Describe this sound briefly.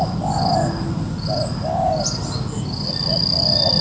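Spotted doves cooing.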